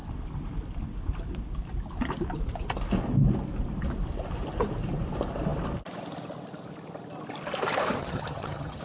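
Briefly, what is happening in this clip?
Seashore ambience.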